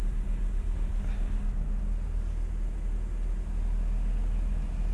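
Lorry's diesel engine running at low speed with a steady low hum, heard from inside the cab as the truck creeps forward.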